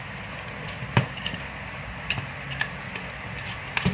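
Scattered light clicks and knocks from handling a plastic-bodied contactor and the wire ends being fitted to its coil terminals, the loudest about a second in and two close together near the end.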